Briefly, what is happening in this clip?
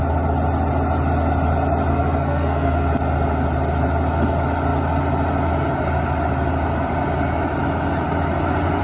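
Heavy diesel engine of earthmoving machinery running steadily under work.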